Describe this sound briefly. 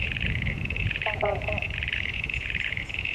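A chorus of Tasmanian pond frogs calling in fast, high-pitched pulsed trills that come in overlapping bouts with brief gaps.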